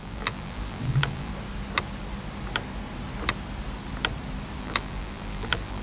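LEGO Technic pendulum clock's escapement ticking steadily at 80 beats a minute, one tick every three-quarters of a second, alternately louder and softer, as the pellets catch and release the escapement wheel.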